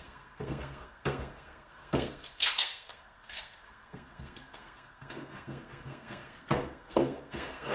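Masking tape pulled off its roll and rubbed down along the seam of two hardwood boards, in short irregular rasping strokes. Near the end the board is lifted, flipped and set down on the table with a knock.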